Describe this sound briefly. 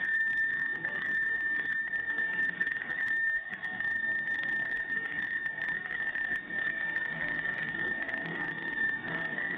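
F/A-18 Hornet jet engines running at high power on a carrier catapult: a loud, steady high-pitched whine over a rushing hiss.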